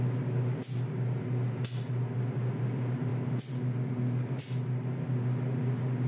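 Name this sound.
paint sprayer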